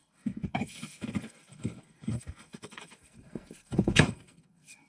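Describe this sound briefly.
Steel drill press column being handled and seated in its cast iron base socket: a string of metal-on-metal knocks and clunks.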